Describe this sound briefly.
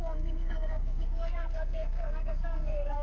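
Mostly speech: a fairly high-pitched voice talking almost without pause, over a steady low rumble from the car's idling engine.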